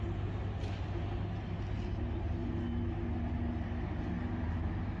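Siemens Combino tram running: a steady low rumble with a faint, steady two-tone hum through most of the stretch.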